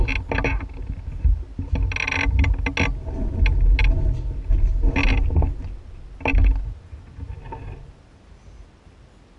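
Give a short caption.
Wind buffeting the microphone of a handlebar-mounted camera on a moving bicycle, a loud steady rumble.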